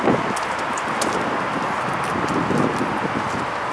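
Wind noise on the microphone with light rustling and scattered faint clicks. A short clunk about a third of a second in, as the pickup's driver door is unlatched and pulled open.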